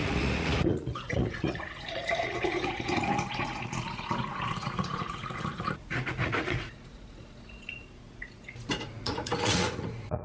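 Steady gym machine noise for about a second, then water pouring from a filter pitcher into a glass, its pitch rising as the glass fills. Near the end comes one loud click as a toaster lever is pushed down.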